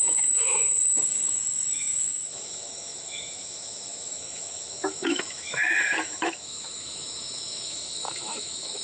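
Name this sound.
insects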